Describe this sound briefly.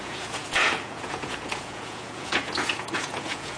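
Scattered light clicks and taps as a jacket is handled and rolled up on a tabletop.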